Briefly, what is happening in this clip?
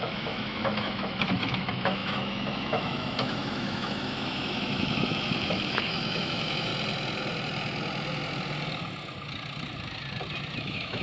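Bobcat B900 backhoe loader's diesel engine running under changing load as the machine pushes brush and soil, its loudness rising and falling.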